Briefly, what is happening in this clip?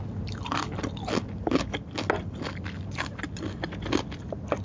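Close-miked chewing of crunchy pickled red radish (fukujinzuke).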